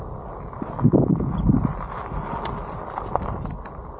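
Bike tyres rolling and crunching over a gravel road, with wind rumbling on the camera microphone. The rumble swells about a second in, and a few sharp clicks come in the last second. A thin, steady high tone sits above it.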